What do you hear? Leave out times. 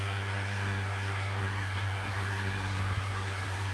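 A vehicle engine running steadily.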